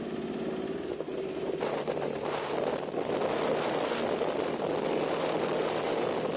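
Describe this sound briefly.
KTM 990 Super Duke's V-twin engine running at low revs.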